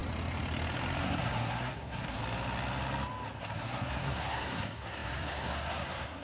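Sonalika DI-35 Yodha tractor's diesel engine, fitted with a King Kong turbo and running without a silencer, working at full load in a tug-of-war pull, loud and steady with heavy exhaust noise. The engine note dips briefly about four times.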